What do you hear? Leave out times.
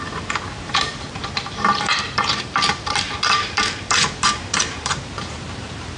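Irregular metal clinks and clatters of wrenches, washers and a nut being handled on a fuel cell fill plate while a dash-8 bulkhead fitting is fitted and its nut tightened with two wrenches.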